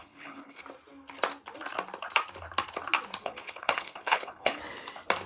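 Plastic dog puzzle feeder clattering as a dog paws and noses its stacked pieces, a quick irregular run of clicks and knocks that starts about one and a half seconds in.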